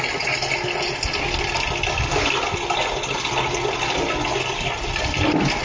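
Spring water flowing steadily from its outlet, an even rushing splash, with a brief knock about five seconds in.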